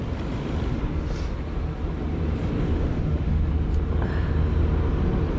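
Pickup truck engine idling with a steady low hum.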